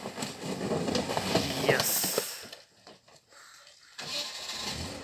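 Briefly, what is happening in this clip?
UAZ-3962 van's engine running steadily, growing louder as the van approaches and drives into a water-filled ford.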